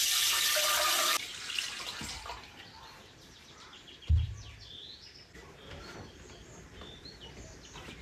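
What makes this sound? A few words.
liquid pouring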